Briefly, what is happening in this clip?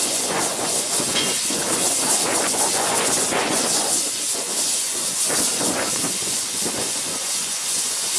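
Steady loud hiss of steam escaping from the steam locomotive LMS Jubilee 45596 Bahamas, with an uneven lower rush swelling and fading several times underneath.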